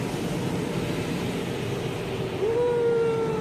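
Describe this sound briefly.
Automatic car wash working over the car, heard from inside the cabin: a steady, loud rushing of water spray.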